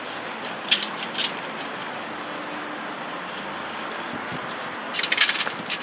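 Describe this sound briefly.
Aluminium solar mounting rails being handled.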